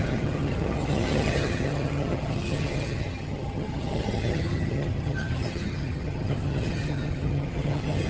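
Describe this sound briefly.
A train rolling past.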